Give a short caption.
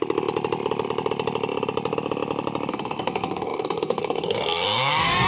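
Two-stroke petrol chainsaw cutting a tree trunk. It revs up and drops back several times in quick succession.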